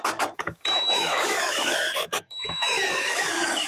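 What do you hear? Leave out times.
Cordless drill driving screws, in about four runs of motor whine separated by short pauses, the pitch sagging within each run as the screw pulls in.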